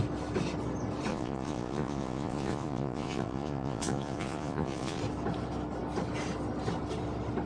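Pen writing on a sheet of paper on a tabletop: faint scratching strokes, with a single knock about a third of half a second in, over a faint steady hum.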